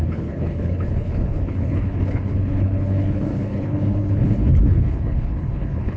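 Car engine running steadily while driving, heard from inside the cabin, with a sharp thump about four and a half seconds in; after the thump the engine hum fades into road noise.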